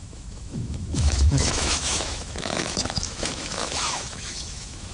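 Rustling and crinkling of winter clothing brushing against a body-worn camera's microphone, with a few sharp clicks, starting about a second in and dying away after about three and a half seconds.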